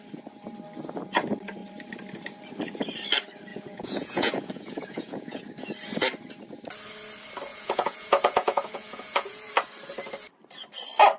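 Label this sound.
impact driver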